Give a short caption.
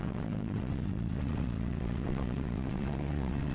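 Can-Am Maverick side-by-side's engine running under changing throttle.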